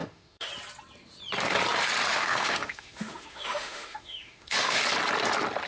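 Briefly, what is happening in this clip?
Water poured from a plastic bowl over snails in an aluminium basin, splashing in two long pours.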